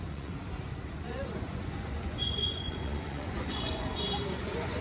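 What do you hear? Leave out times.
Steady city-street traffic noise.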